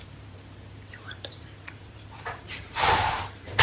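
A low steady room hum, then a man coughs about three seconds in, with a second short burst just before the end.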